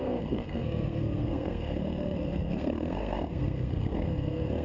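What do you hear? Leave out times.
Dirt bike engine revving up and down continuously under throttle, heard from on the bike while it rides a rough trail.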